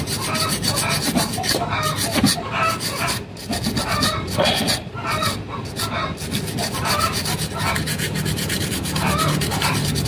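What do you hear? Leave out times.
A brush scrubbing the solder side of a TV power-supply circuit board with thinner: quick back-and-forth scratching of bristles over freshly soldered joints, washing off the soldering residue.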